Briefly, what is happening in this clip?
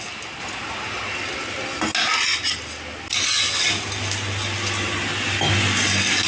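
Flat steel spatula stirring and scraping dry vermicelli around a black kadai, toasting it in a little sunflower oil.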